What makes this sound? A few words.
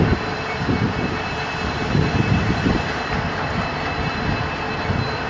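diesel locomotive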